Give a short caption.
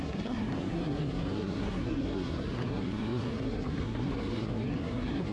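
Motorboat's engine running at a steady high speed, with the rush of spray off the hull as the boat travels fast over the water.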